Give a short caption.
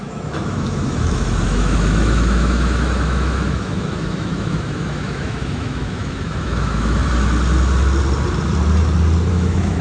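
Road traffic heard from a moving motorcycle: steady wind and road noise.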